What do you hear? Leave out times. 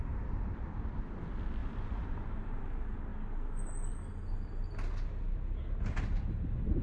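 Car driving through city traffic.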